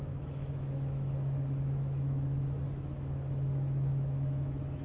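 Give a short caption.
Diesel engines of the Great Lakes freighter H. Lee White, a pair of EMD diesels, running in a steady low hum that swells and dips slightly.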